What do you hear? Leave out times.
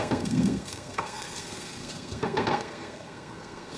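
Grouper steaks sizzling on a Simple Living Products indoor smokeless grill while a spatula scrapes and clicks against the metal grate, flipping a steak.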